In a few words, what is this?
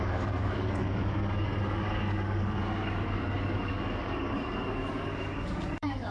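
helicopter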